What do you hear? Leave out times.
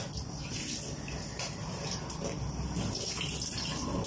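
Watery splashing and trickling.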